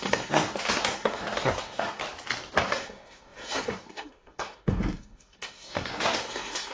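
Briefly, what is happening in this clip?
Brown kraft paper wrapping crinkling and tearing as it is pulled open by hand, with a few thumps from the box and books being handled.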